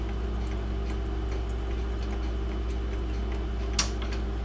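Mechanical clocks ticking faintly over a steady low hum, with one sharp click about four seconds in as the grandfather clock's movement is handled.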